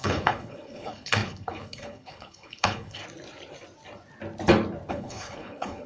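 Spatula stirring and breaking up wet beef mince in a nonstick kadai, with irregular knocks and scrapes of the spatula against the pan, about eight strokes, and the wet sound of the mince being turned.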